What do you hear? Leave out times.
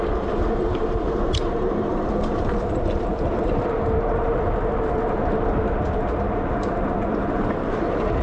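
Sondors Madmods electric bike's motor whining steadily while riding along, over tyre rumble on the pavement and wind on the microphone.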